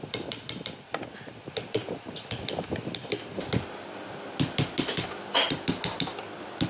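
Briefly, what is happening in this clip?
Wooden mallet striking a chisel to strip bark from a tree stump.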